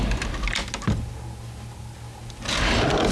Sound effects > Objects / House appliances
Wood Drawer Opens and closes
Drawer, Close, Open